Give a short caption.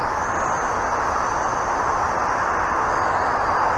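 Visuo X809HW quadcopter's motors and propellers running in flight: a steady buzz with a thin high whine that rises and falls in pitch as the throttle changes, dipping sharply a few times.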